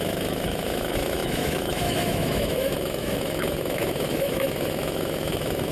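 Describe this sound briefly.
Sodi RT8 go-kart engine, heard on board, with its revs repeatedly climbing and dropping as the kart accelerates and brakes through the corners.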